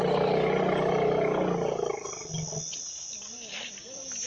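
A young Asian elephant gives a loud, harsh roaring call lasting about two seconds. A steady high-pitched buzz sets in about halfway through.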